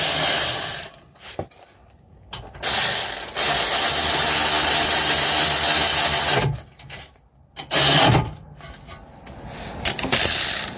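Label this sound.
impact wrench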